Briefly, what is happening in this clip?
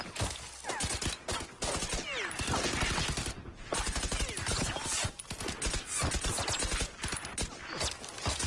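Heavy gunfire: rapid, near-continuous shots with brief lulls.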